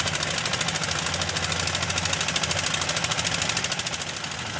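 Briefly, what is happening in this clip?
Fishing boat's open-mounted Dongfeng diesel engines running steadily under way, with the rush of the wake.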